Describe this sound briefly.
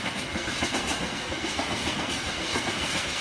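Freight train passing close by at speed.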